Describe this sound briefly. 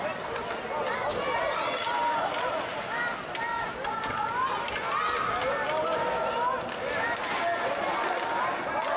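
Many voices shouting and calling out at once around an ice hockey rink during a youth game, with occasional sharp clacks of sticks and puck on the ice.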